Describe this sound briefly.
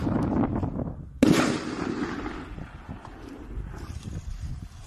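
A 1.5-inch consumer firework shell from a Raccoon Fireworks Novaburst assortment.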